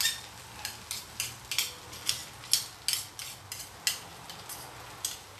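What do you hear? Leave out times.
Metal spatula knocking and scraping against a steel wok while rice-vermicelli noodles are stir-fried, with a faint sizzle underneath.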